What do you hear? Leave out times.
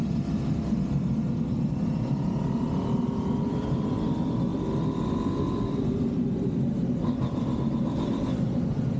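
Motorcycle engine running under way, its note rising and falling as the speed changes over a steady low rumble.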